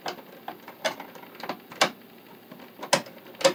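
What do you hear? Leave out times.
Ground wires clicking and scraping against each other and the plastic electrical box as they are gathered and straightened by hand.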